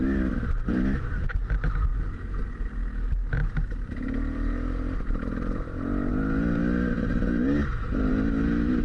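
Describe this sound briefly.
Off-road motorcycle engine, heard from on board, revving up and down over and over as it rides a rough dirt trail, with clatter from the bumpy ground.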